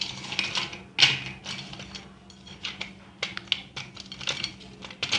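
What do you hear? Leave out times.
Thin white slate pencils and chunks of fuller's earth clicking and clattering against each other and a steel plate as a hand sorts through them, with a light rustle.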